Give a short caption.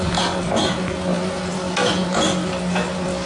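Metal spoon stirring and scraping cubed potatoes and sliced onions as they fry in oil in a nonstick pan, with a dozen or so short scrapes and clinks against the pan. A steady low hum runs underneath.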